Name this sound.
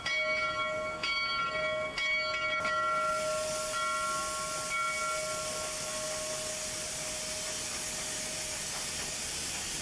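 steam locomotive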